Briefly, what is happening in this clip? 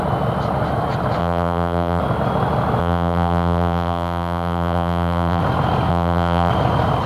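Diesel locomotive engine working as the train approaches: a steady low throb.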